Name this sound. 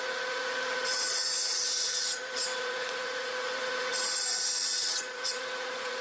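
table saw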